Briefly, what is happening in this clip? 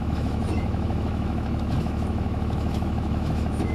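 Massey Ferguson 7495 tractor running steadily under load, pulling a New Holland BB940 large square baler with its pickup and plunger working. It is a steady machine drone that gets louder.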